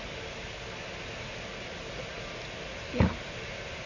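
Steady hiss of background noise, with one brief knock a little after three seconds in.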